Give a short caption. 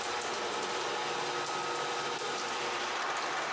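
Milling machine with an indexable face mill cutting a flat into a round metal block, a steady, dense cutting noise that swells and eases slightly a few times along the pass.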